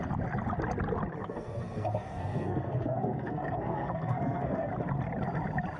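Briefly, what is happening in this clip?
Scuba diver breathing through a regulator underwater.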